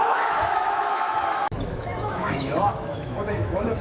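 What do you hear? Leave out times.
Basketball being dribbled on a wooden gym floor during live play, with repeated bounces, amid the talking and shouting of players and onlookers.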